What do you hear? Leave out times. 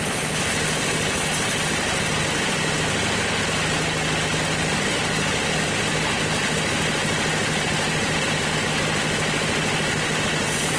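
Sawmill bandsaw running and ripping through a squared gmelina (white teak) beam: a steady, loud blend of machine drone and sawing hiss.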